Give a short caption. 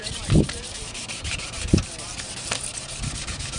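1000-grit sandpaper, folded in half and wetted, rubbed rapidly back and forth by hand over a headlight lens: continuous wet-sanding strokes, with a few brief soft thumps now and then. This is the fine-grit stage of restoring a cloudy headlight, smoothing the lens.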